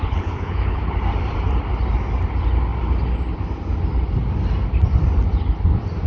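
Distant diesel train running, a steady low rumble with no horn or other distinct event, mixed with wind on the microphone.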